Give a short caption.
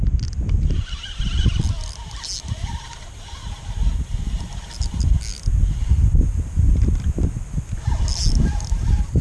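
Fishing from a lakeshore: irregular handling knocks from the rod and a light water splash while a small smallmouth bass is hooked and brought in, over a steady low rumble.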